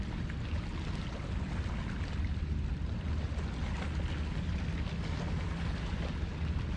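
Steady low rumble of wind on the camera microphone, with water lapping against a kayak hull.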